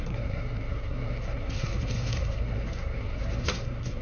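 Diesel engine of a GAZ Valdai truck idling steadily, heard from inside the cab as a constant low drone. Over it, a small plastic bag of spare fuses crinkles as it is handled, most noticeably about one and a half to two and a half seconds in and again about three and a half seconds in.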